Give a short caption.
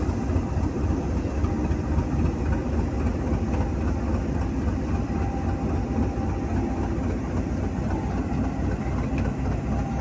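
AGE-30 diesel-electric locomotive chugging as it pulls away from the station, its engine giving a steady low pulsing beat.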